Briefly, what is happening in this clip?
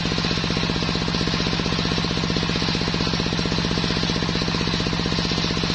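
Belt-driven circular saw blade of a small table sawmill, powered by a stationary engine that runs steadily with a fast, even knocking beat.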